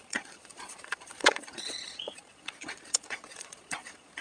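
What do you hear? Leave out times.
Scattered light clicks and knocks as a starter motor is worked into place by hand against the bellhousing of a Ford flathead V8.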